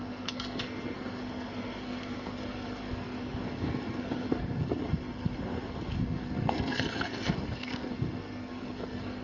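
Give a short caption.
Wind buffeting the microphone.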